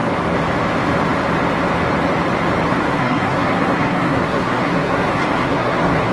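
DD51 diesel-hydraulic locomotive idling at a standstill: a steady, even engine drone with a constant hiss over it.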